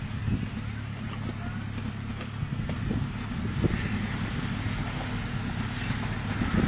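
Suzuki Samurai engine running at low, steady revs as the 4x4 crawls up a rocky slope, with a few light knocks. It gets louder near the end.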